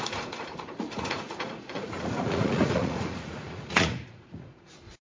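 Metal scissor-style elevator gate rattling and clanking, with a sharp knock about three and a half seconds in; the sound cuts off suddenly near the end.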